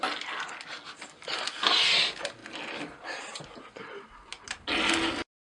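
Chocolate bar wrapper crinkling and rustling as a bar is crammed into a mouth, with breathy, stifled laughter. The sound cuts off abruptly to dead silence about five seconds in.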